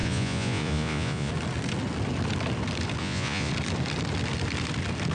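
Heavy downpour hitting a moving motorcycle and its camera: many small ticks of raindrops over a steady low rush of riding wind.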